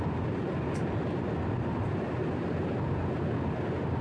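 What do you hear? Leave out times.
Steady drone of a jet airliner's engines and rushing airflow, heard from inside the cabin at a window seat over the wing engine.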